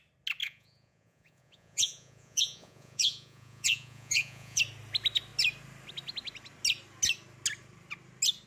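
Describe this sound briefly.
A caged kacial kombo (cucak kombo) songbird singing: a long run of sharp, high chirps broken by rapid rattling trills that come several times. A faint low hum sits underneath.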